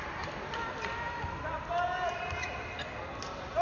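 Badminton rally on an indoor court: the shuttlecock is struck back and forth with sharp racket clicks, with short sneaker squeaks on the court floor and nearby spectators talking under it.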